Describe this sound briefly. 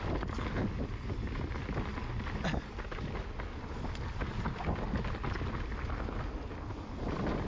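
Mountain bike riding fast down a dirt and rock singletrack trail: wind buffeting the microphone over the rumble of the tyres on the dirt, with frequent small knocks and rattles from the bike over rocks and roots.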